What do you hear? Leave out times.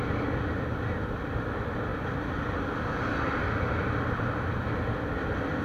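Motorcycle riding at steady speed.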